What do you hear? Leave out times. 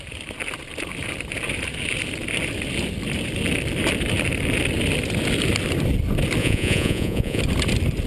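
Downhill mountain bike ridden fast, heard from a helmet camera.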